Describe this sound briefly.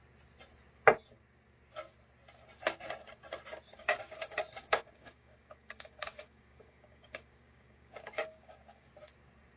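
Small hard objects being handled and set down: irregular light clicks, taps and clatters in small clusters, with a few sharper knocks among them.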